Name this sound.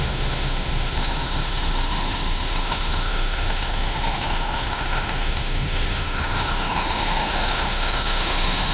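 sand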